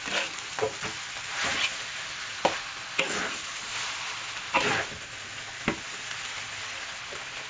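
Fried noodles sizzling in a large wok while being tossed with a metal spatula. Irregular scrapes and clanks of the spatula against the wok come about once a second, fewer toward the end.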